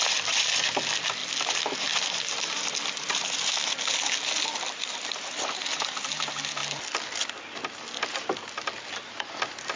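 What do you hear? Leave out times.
Aluminium foil crinkling and crumpling as hands wrap it and press it tightly around a banana-leaf fish parcel.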